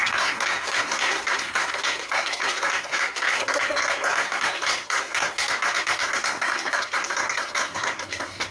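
Audience applauding: many hands clapping in a dense, continuous patter that thins out near the end, with a short voice call about three and a half seconds in.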